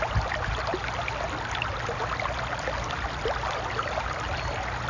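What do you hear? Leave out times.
Steady trickling and bubbling of water in a home aquarium, with many small ticks of popping bubbles or falling drops and a low rumble underneath.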